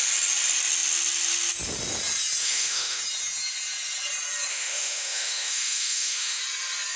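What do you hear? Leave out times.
Handheld angle grinder cutting a sheet-metal brake dust shield behind a wheel hub.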